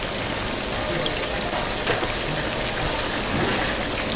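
Doughnuts deep-frying in hot oil: a steady sizzle with small scattered pops, while they fry to a golden-brown colour.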